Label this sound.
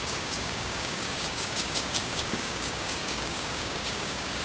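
safety razor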